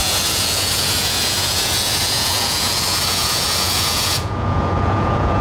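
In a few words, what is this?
bus air brake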